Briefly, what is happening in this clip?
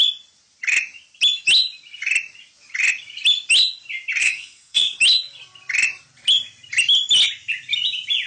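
Kutilang emas (ruby-throated bulbuls) calling noisily and without a break.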